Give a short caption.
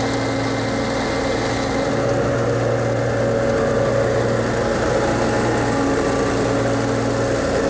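Zero-turn mower engine running steadily as the mower drives over leaf-covered grass.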